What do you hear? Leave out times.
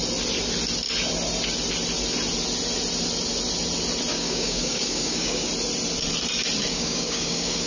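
Steady high hiss, with a few faint, scattered clicks of metal parts as a stabilizer bar bushing and bracket are fitted by hand.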